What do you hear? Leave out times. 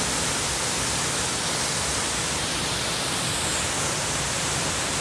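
Waterfall pouring down a rock face into a rocky stream: a steady, unbroken rush of water.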